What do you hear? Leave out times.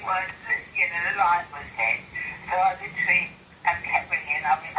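An elderly woman's voice on a recorded voicemail message, played back through a mobile phone's small speaker, thin and narrow in sound like a phone line.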